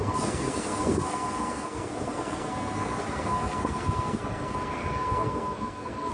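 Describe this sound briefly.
Steady low rumble of working ship engines, with a constant high whine running over it and a few light knocks.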